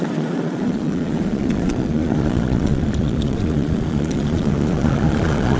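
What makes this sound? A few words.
surf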